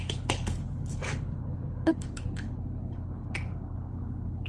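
A quick run of finger snaps, about five a second, that stops about a second in. A few scattered light clicks follow as sunglasses are handled, over a low steady room hum.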